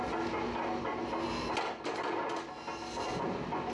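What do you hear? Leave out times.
Workplace clatter: a steady machine hum with repeated sharp knocks and metal clanks over it.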